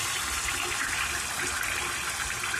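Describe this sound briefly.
Hot desi ghee sizzling and crackling steadily as ghevar batter is poured into it in a thin stream and fries into a frothy mass.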